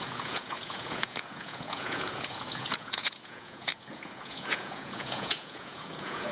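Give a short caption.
Heavy rain with water dripping and splashing, sharp drip impacts landing at irregular moments over a steady wash of rain.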